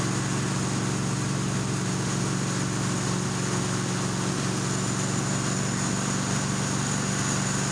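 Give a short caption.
Towing boat's engine running steadily at skiing speed, a constant low hum, under the rush of the churning wake and spray behind the boat.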